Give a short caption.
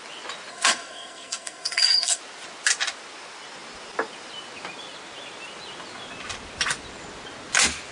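Wänzl breech-loading rifle being reloaded: a scattered series of sharp metallic clicks and knocks from its breech action and the cartridge handling.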